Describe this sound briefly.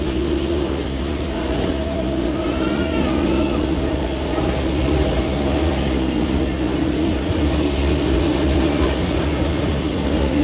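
Scania N230UD OmniCity bus heard from on board while driving: a steady engine and drivetrain drone over road rumble, its held tones shifting pitch a few times as the bus changes speed.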